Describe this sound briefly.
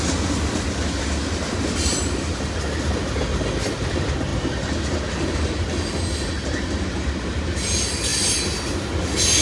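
Freight cars of a long mixed manifest train rolling past on the rails: a steady low rumble of wheels on track.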